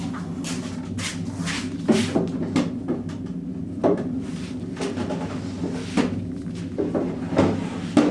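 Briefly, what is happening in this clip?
Wooden drawers being fitted onto metal drawer slides and pushed in: irregular knocks and clunks with short sliding rattles, over a steady low hum.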